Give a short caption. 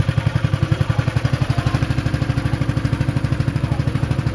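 Small passenger river boat's engine running steadily with a fast, even throb, heard from inside the boat's covered cabin.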